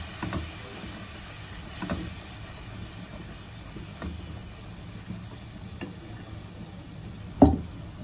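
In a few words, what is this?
frying pan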